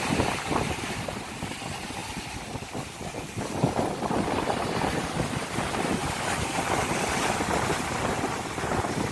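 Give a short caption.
Rough surf breaking and washing over a concrete seawall.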